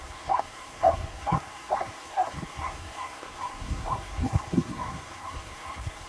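Drever hounds baying far off as they follow the deer's trail: short, faint barks at about two a second, some overlapping. Low rumbles run underneath.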